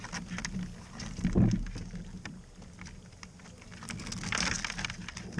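Water splashing and dripping on a kayak, with scattered knocks against the hull, a heavier thump a little under one and a half seconds in, and a splash near the end.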